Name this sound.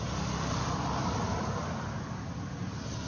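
vehicle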